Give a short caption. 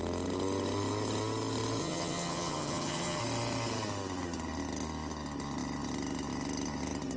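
Small Robin petrol engine on a portable water pump, running steadily just after being pull-started.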